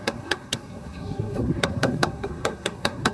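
Rapid, evenly spaced taps on a hard surface: a run of five at about four a second near the start, then after a pause a quicker run of about nine, with faint voices underneath.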